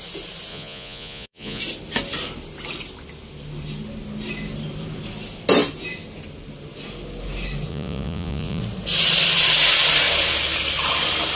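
A metal spoon or utensil clinking against a pan over a low frying sizzle. About eight and a half seconds in, boiled mung dal is poured into the hot oil tempering, giving a sudden loud hiss that slowly fades.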